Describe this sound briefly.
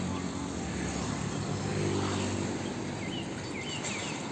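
Diesel engine of a loaded car-carrier truck running in street traffic: a steady low engine hum under road noise, with faint bird chirps.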